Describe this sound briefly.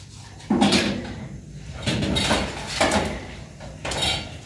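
Dishes and kitchenware being handled at a sink, a series of clattering knocks.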